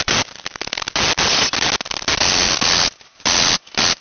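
Baotian 50cc four-stroke scooter engine sputtering after kick-starting, heard as loud, harsh crackling in irregular bursts that drop out briefly twice past the middle, the sound overloading the microphone.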